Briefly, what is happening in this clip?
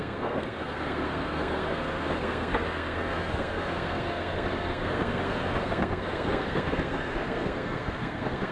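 Motorcycle engine running at road speed, with wind rushing over the microphone. The engine note holds fairly steady and shifts in pitch a few times.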